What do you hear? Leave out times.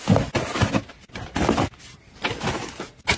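Small items being handled and packed into a soft tote bag: plastic and foil packets rustling and crinkling, with light taps and thuds as things are set down, in irregular bursts.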